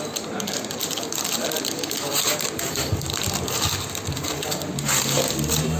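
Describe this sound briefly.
Crinkling, crackling and rustling of a plastic bag and a foil test-kit pouch handled and torn open by gloved hands, a run of irregular clicks and crackles.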